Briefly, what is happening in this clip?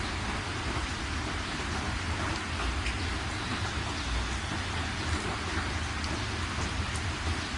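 Heavy rain pelting a moving car's windscreen and roof, heard from inside the cabin, over a steady low rumble, with scattered sharp drop strikes.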